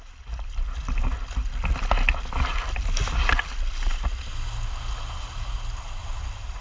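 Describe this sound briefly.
Wind buffeting the microphone of a camera riding on a towed inflatable banana boat, over the rush and splash of water along the hull.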